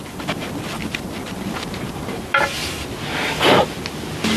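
Knife carving into a wooden staff: a few faint, short scraping cuts, with a sharper cut about three and a half seconds in. A faint steady low hum comes in near the end.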